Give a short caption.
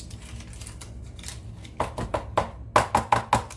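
Irregular runs of sharp taps and clatter of a metal baking pan and a utensil against a stone countertop while cake batter is spread in the pan, over a steady low hum.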